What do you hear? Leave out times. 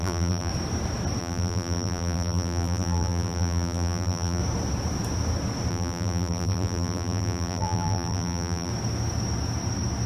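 A steady high-pitched whine over a low even hum, with a few faint short chirps.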